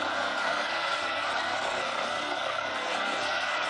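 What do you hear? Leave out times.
Airbus ACH145 D3 five-bladed helicopter running on the ground with its main rotor turning, giving a steady turbine and rotor sound with a high whine held at one pitch.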